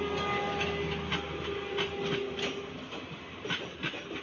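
A Plasser PBR-400R ballast regulator track machine and its coach rolling past at low speed, with a steady engine drone and the wheels clicking over rail joints in an uneven string of clicks. The noise eases off after about three seconds as it draws away.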